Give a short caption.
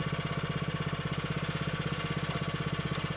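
Small petrol engine of a tracked motorized wheelbarrow idling steadily.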